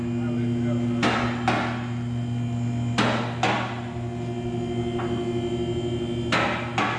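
Hammer blows on metal, mostly in pairs about half a second apart, each ringing briefly, over a steady low electrical hum.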